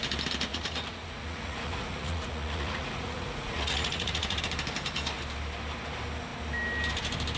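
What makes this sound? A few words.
spike driver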